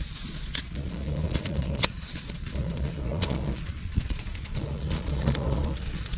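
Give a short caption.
Small stick campfire crackling, with scattered sharp pops and snaps, as a whole feathered chicken is held in the flames to singe it.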